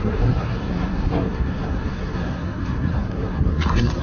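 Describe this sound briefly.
Open-air noise on a small fishing boat picked up by a GoPro: a steady low rumble of wind and water.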